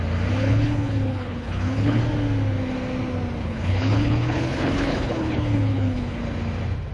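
Freshly rebuilt FAW 260 hp six-cylinder truck diesel engine, heard from the cab, being revved up and down about four times between idle and roughly 2000 rpm. The engine runs evenly, and the mechanic judges its sound fine.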